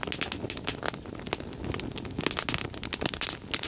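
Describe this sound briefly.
Campfire crackling: dense, irregular pops and snaps over a low rumble, with a few louder pops standing out.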